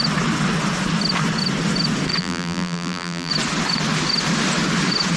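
Short, high chirps repeated over and over at an uneven pace, some in quick pairs, like the call notes of a small bird, over a steady background hiss. The sound cuts off suddenly near the end.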